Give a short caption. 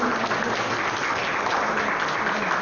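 Audience applauding steadily.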